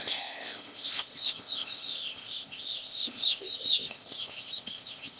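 A brood of Cornish Cross broiler chicks peeping constantly: many short, high, downward-sliding peeps overlapping in a dense chorus. One sharp click about half a second in.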